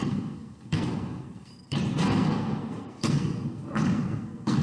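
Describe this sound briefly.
Basketball being dribbled on a hardwood gym floor.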